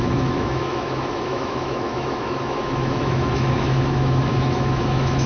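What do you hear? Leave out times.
Passenger ferry's engines running steadily under way: a loud, constant drone with a low hum.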